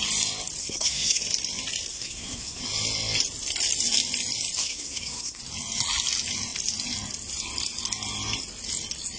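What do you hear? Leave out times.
Hose water spraying and splashing onto a concrete floor and into an elephant's trunk, a steady hiss, with animal noises from the elephant as it drinks from the stream.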